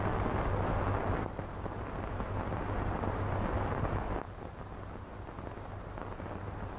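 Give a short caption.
Crackling static hiss with many small pops over a steady low electrical hum, like worn analog tape noise.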